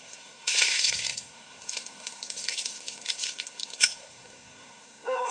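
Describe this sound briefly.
Metal tent poles clinking and rattling as they are handled and taken apart, in irregular bursts of sharp clanks, some with a brief metallic ring.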